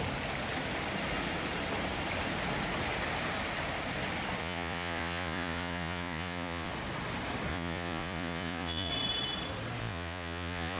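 Floodwater rushing along a waterlogged street, a steady noisy wash, with a brief high beep about nine seconds in.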